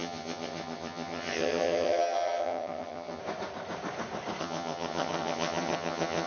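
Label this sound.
steam locomotive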